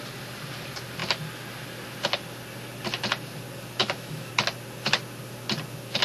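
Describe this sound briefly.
About a dozen faint, sharp light clicks and taps at an irregular pace, over a low steady hum.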